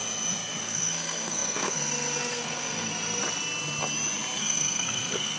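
Raptor radio-controlled model helicopter flying: a steady high-pitched whine with a lower hum underneath.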